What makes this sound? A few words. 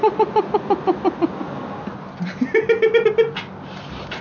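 laughter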